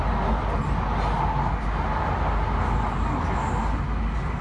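Interior running noise of an E5 series Shinkansen heard from inside the passenger cabin: a steady, mostly low noise with no pauses or sudden events.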